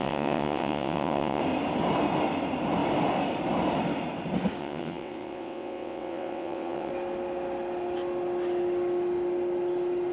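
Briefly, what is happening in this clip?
Freight train of tank wagons running through a station at speed.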